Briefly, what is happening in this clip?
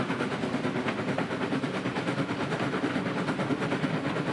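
Ivatt 2-6-2T steam tank locomotive working a train uphill, its exhaust and running gear heard close up and steady throughout.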